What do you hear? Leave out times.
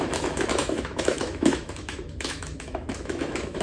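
A plastic snack bag of popcorn crinkling and rustling in a dense string of crackles as hands pull and twist at its sealed top, trying to tear it open.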